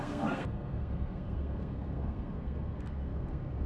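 Chatter at a busy indoor taco counter, cut off abruptly under half a second in and replaced by a low steady outdoor rumble, with a couple of faint clicks about two and a half seconds in.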